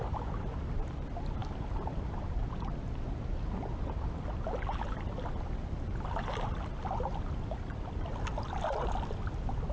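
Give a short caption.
Seawater lapping and gurgling at the shore.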